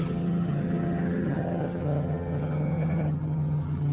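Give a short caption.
Go-kart engine heard up close from on board, its pitch climbing as it accelerates and falling as it backs off, over and over as it laps.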